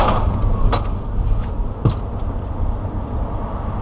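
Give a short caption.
Handling noise from a GoPro action camera being set down in a car's open rear hatch.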